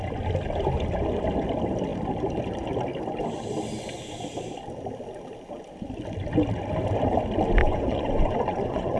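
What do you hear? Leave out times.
Scuba diver breathing through a regulator underwater: a short hissing inhale.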